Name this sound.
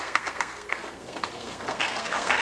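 applause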